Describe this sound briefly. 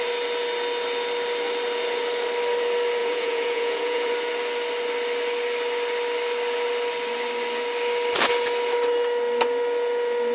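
Metal lathe running, with a steady hum, as a tool turns down a brass part held in a collet.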